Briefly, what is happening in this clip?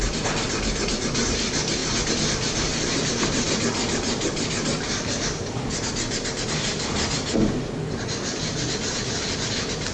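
Felt-tip markers scratching and rubbing on paper as two people colour in, faint and steady with short pauses between strokes. A few soft knocks.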